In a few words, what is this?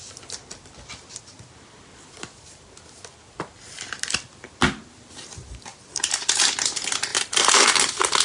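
card pack wrapper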